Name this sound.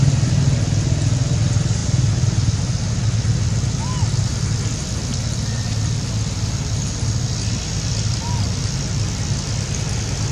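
vehicle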